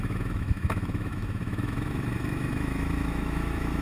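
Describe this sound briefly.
Quad bike engine running as the ATV rolls slowly.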